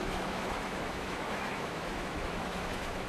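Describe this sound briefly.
A motorboat engine running steadily as the boat crashes through rough, choppy water, with the rush of waves and spray and wind over it.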